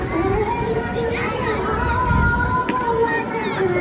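Outdoor crowd ambience with children's voices and shouts, a long held pitched note in the background, and wind rumbling on the microphone.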